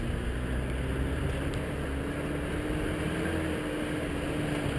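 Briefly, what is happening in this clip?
1984 Toyota SR5 4x4's four-cylinder engine pulling the truck through snow, its revs climbing and falling.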